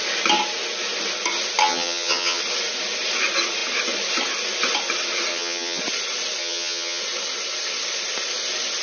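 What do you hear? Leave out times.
Chopped vegetables sizzling as they fry in a pressure cooker, stirred with a spatula that scrapes and taps against the pot.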